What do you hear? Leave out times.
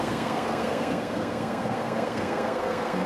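Traffic noise from a convoy of police vans driving past on a city street: engines running and tyres on the road.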